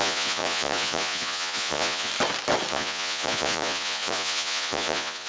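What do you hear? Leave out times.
Class 2 consumer fireworks going off in quick succession.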